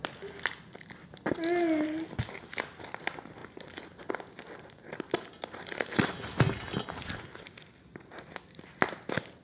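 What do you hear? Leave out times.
Scissors cutting through a parcel's plastic wrapping and packing tape, the plastic crinkling and tearing in irregular bursts.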